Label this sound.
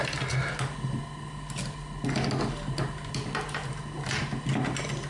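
screws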